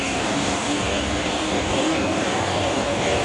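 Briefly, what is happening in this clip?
MTR M-Train electric multiple unit running along the line: a steady rumble of wheels and running gear, with a faint motor hum.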